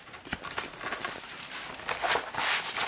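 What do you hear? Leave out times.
Bubble wrap and plastic packaging crinkling and rustling against cardboard as wrapped parts are handled and slid out of a box.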